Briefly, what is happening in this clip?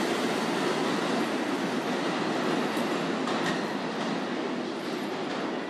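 R62A subway train pulling out of the station.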